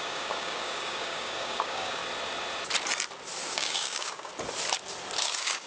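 A vehicle engine running steadily. About two and a half seconds in it gives way to irregular crunching and rustling of scattered crash debris and broken glass.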